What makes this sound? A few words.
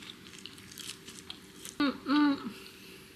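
eating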